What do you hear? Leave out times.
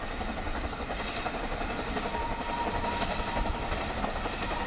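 Narrow-gauge steam train approaching, its running and wheel clatter growing steadily louder.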